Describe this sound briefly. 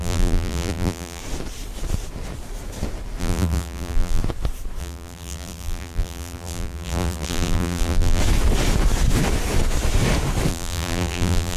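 Hands rubbing and kneading over a cotton T-shirt during a seated chair massage.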